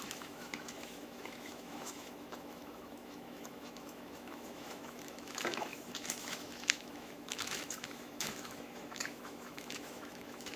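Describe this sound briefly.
Close-up eating sounds: biting into a raw red chili and chewing, with scattered crunches and the crinkle of paper as food is picked by hand from a paper-lined basket. A steady low hum runs underneath.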